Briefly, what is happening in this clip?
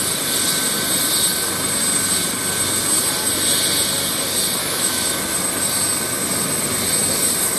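Helicopter running on the ground with its rotor turning. The engine and rotor noise is steady and even, with a constant high whine over it.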